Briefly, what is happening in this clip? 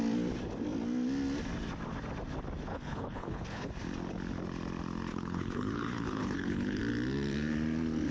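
300 cc two-stroke enduro motorcycle being ridden, its engine revving up and down over and over as the rider works the throttle.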